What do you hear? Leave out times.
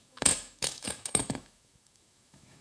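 A handful of 50p coins clinking and clicking against each other as they are sorted by hand. The clicks come in short irregular bursts.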